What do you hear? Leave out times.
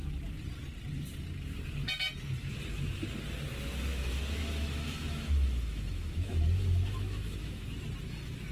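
Street traffic background: a steady low rumble of passing vehicles, broken about half a dozen times by brief, high-pitched horn toots, with people talking.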